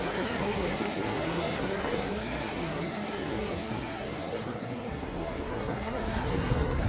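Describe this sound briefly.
Ocean surf breaking and washing up a sandy beach, a steady rushing noise with wind on the microphone. It grows louder.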